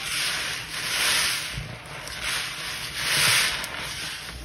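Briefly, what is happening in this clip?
Foam-soaked sponges squeezed by gloved hands in a basin of suds.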